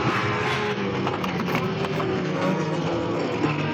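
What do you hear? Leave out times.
Several sport compact race car engines running at high revs together, their pitch rising and falling over and over as the cars accelerate and lift around the track.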